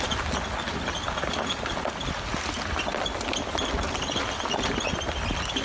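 2017 Chevrolet Colorado Z71 rolling slowly over a dirt track strewn with leaves and twigs: low tyre and driveline rumble, irregular sharp cracks of twigs and debris under the tyres (loudest about two and three seconds in), and short, repeated high squeaks from the rear of the truck. The rear squeak persists even after the leaf-spring TSB repair.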